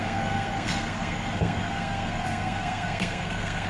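Motorised clay plate-making machine running steadily, its motor humming as the clay plate spins on the mould under the die arm. Two light knocks come through, a little over a second and a half and about three seconds in.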